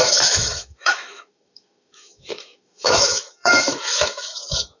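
A serving utensil clinks and scrapes against bowls as sauced pasta is dished into a serving bowl, in several short bursts of clatter.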